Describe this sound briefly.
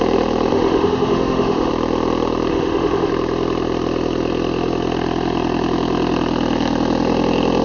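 Exhaust of a 1993 Toyota MR2 Turbo's 2.0-litre turbocharged four-cylinder, through a dual-tip exhaust.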